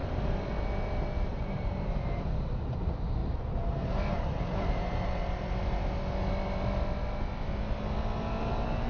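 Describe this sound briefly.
Yamaha YZF-R3's parallel-twin engine running steadily under way, its pitch dipping slightly and levelling off through the bends, half buried under heavy wind rumble on the microphone.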